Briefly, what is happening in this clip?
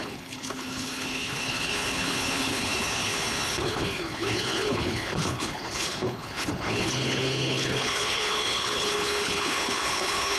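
Battery-powered hydraulic rescue cutter's motor and pump running steadily as it cuts through a car door's hinges, pausing briefly a few times between cuts.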